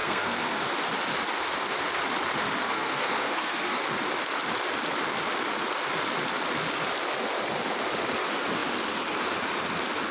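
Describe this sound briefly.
Muddy floodwater rushing down a street that has turned into a torrent, mixed with heavy rain falling; a steady, unbroken water noise.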